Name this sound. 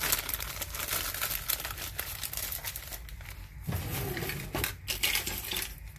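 plastic bag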